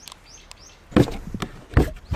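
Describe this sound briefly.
Camp gear being handled: irregular clicks, knocks and light clinks, including a plastic cooler lid being opened and aluminium mess tins and lids being picked up and set down.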